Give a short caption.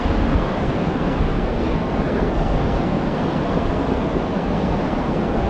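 Ocean surf washing onto a beach: a steady, unbroken rush of breaking waves.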